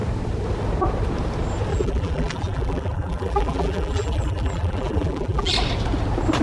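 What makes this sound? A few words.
bird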